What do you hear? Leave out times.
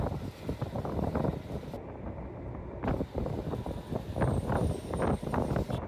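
Irregular, gusty low rumble of wind buffeting the microphone, mixed with road-traffic noise.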